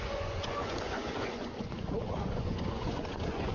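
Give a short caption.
Mountain bike being ridden over a rough trail: a continuous rumble of tyre noise with irregular knocks and rattles from the bike, and wind buffeting the microphone.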